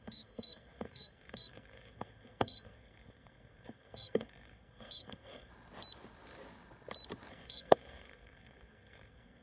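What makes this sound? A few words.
scan tool beeper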